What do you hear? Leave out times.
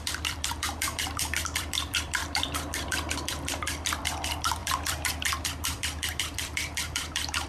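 Eggs being beaten with wooden chopsticks in a ceramic bowl.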